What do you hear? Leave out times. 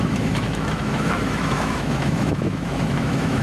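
Boat engine running steadily underway, with wind buffeting the microphone and water rushing past the hull.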